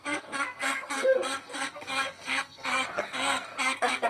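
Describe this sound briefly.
A flock of Indian native (natukodi) chickens clucking: many short calls in quick succession from hens and roosters.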